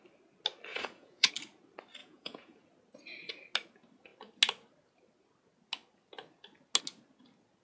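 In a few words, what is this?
loom hook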